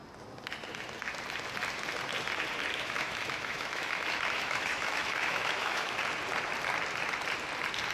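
Audience applauding, with many hands clapping. It begins about half a second in and swells, then holds steady.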